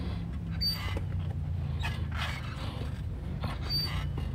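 A man breathing hard through a push-up set, a rasping breath about every second and a half, over a low steady hum.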